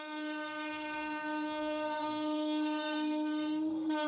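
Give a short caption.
Indian Railways electric locomotive passing at speed with its horn blaring.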